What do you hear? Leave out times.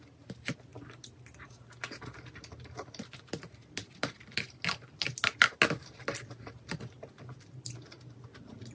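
Close-miked chewing of jjajangmyeon (black bean sauce noodles), with irregular clicks of a metal spoon scraping sauce from a bowl.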